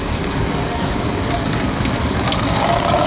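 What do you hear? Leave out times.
Hot pasta water and spaghetti poured from a pot through a stainless-steel colander in a metal sink, making a steady splashing gush.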